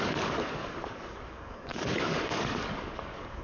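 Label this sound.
firework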